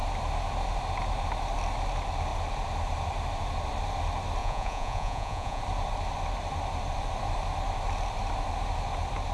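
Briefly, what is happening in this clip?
Cessna 172SP's four-cylinder Lycoming engine and propeller running steadily, a loud even drone heard inside the cabin on final approach.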